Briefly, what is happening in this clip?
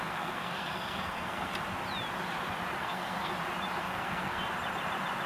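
A few faint bird chirps and a short trill now and then over a steady background hiss.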